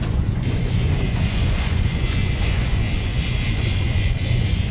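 Twin outboard motors running steadily at slow trolling speed, a constant low drone, with wind buffeting the microphone.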